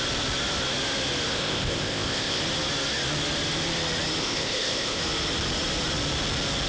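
A drone's electric motors and propellers whining loudly, heard up close from the craft itself: several tones that waver slightly in pitch as the throttle shifts, over a rushing noise of propeller wash.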